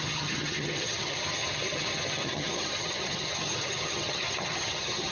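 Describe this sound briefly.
Bathroom sink tap running steadily into the basin during face washing with a washcloth.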